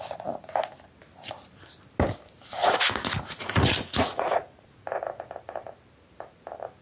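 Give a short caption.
Paper pages of a book being handled and turned: rustling in several short bursts, with three sharp taps among them.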